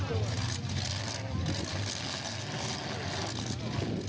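Several demolition derby pickup trucks' engines running and revving together, with a couple of brief knocks from the trucks hitting each other.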